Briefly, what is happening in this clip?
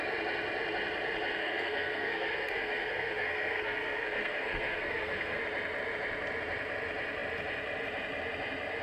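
Sound system of an HO-scale MTH Little Joe E20 model electric locomotive running, playing a traction-motor whine over the rolling noise of the model train on its track. A high whine slowly falls in pitch as the whole sound gradually fades.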